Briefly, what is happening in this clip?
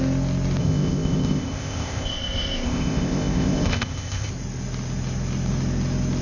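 Diesel engine of a Scania OmniCity N230UD double-decker bus running under way, heard from inside the upper deck.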